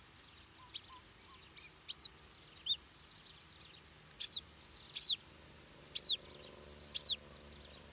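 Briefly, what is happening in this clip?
White-breasted waterhen chicks peeping.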